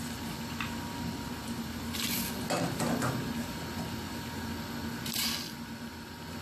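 Kitchen pots and utensils being handled: a short scrape about one and a half seconds in, then two sharp clinks, and another scrape a few seconds later, over a steady low hum.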